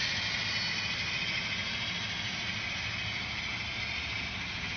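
Model freight train running past on the layout track, a steady rolling rattle of wheels on rails that slowly fades as the last cars go by.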